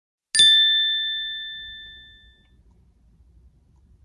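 A single bright bell-like ding, struck once about half a second in and ringing out, fading away over about two seconds.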